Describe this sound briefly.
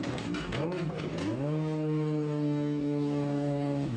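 Open-wheel race car engine revving.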